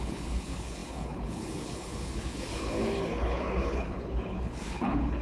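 Paint roller on a long extension pole rolling over a wall or ceiling, a steady rubbing hiss, with a short louder scrape about four and a half seconds in.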